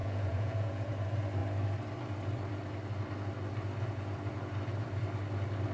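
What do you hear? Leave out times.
Grundig front-loading washing machine running mid-wash: a steady low hum with scattered light clicks.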